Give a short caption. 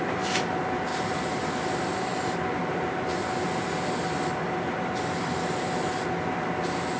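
Aerosol can of Slip Plate graphite coating.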